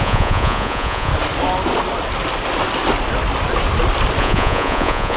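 Wind buffeting the microphone over the steady wash of sea surf against rocks.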